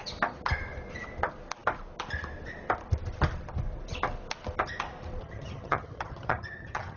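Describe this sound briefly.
Table tennis rally: the ball clicking off the rackets and the table in quick, irregular alternation, with short high squeaks from the players' shoes on the court floor.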